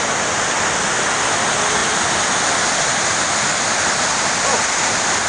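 Waterfall cascading over rocks into a pool: a steady, even rush of falling water.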